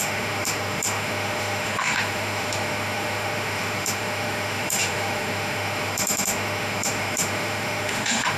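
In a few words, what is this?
computer mouse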